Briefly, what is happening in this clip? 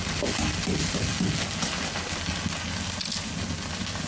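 Chicken legs confiting in hot lard in a cast-iron pan over wood embers: a steady sizzle and bubbling of fat.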